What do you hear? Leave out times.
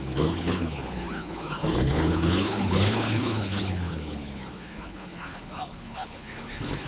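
Off-road trial buggy's engine revving hard in repeated bursts.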